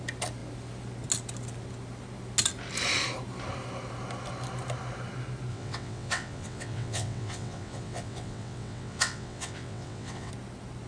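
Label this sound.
lock pick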